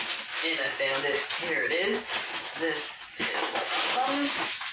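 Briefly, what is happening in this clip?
A woman's voice talking quietly and indistinctly, with the words unclear, over a continuous rustling noise.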